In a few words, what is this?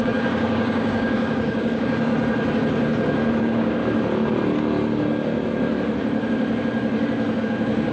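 motorcycle engine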